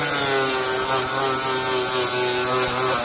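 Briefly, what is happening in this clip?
Small electric angle grinder running continuously, a steady motor whine whose pitch sags briefly a couple of times as the disc is pressed against the wheel-arch edge.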